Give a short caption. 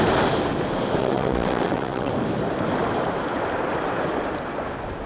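Strokkur geyser erupting.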